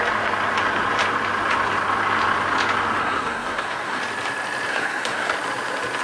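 OO gauge model train running on its track: a steady whirr from the motor and wheels, with irregular clicks as the wheels pass over rail joints and points. The sound steps down slightly about three seconds in.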